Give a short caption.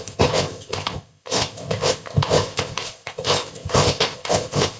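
A carrot being shredded on the julienne blade of a plastic mandoline slicer.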